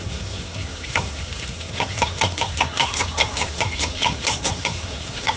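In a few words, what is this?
frying fish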